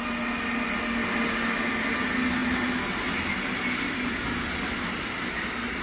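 Freight train of tank wagons rolling past behind an ÖBB Taurus electric locomotive: steady wheel-on-rail noise with a low hum, the hum strongest in the first few seconds.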